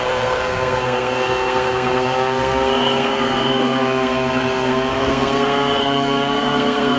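Y6 multirotor drone's six electric motors and coaxial propellers buzzing in flight: a steady whine of several tones that drifts slightly in pitch as the motors adjust.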